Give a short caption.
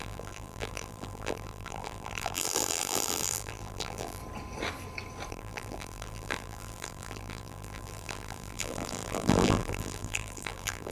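Close-miked eating sounds: jajangmyeon noodles slurped and chewed, with many small clicks and smacks.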